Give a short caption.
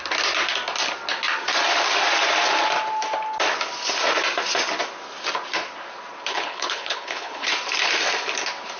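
Dry cat food kibble poured from a bag into a Cielob clear plastic vacuum storage container, rattling in irregular bursts as it hits the container and the growing pile, with the food bag crinkling. A faint steady high tone runs underneath.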